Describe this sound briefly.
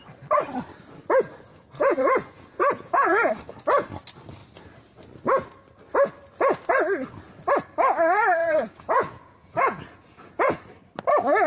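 Dogs barking repeatedly in short, quick bursts as they attack a porcupine.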